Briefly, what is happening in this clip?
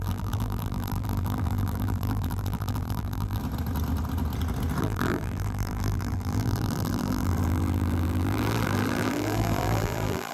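Car engine and exhaust running with a loud, steady low drone.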